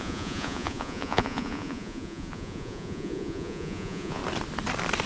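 Footsteps crunching in snow, a few faint crunches near the start and again near the end, over a steady low rumble picked up by a handheld action camera's built-in microphone.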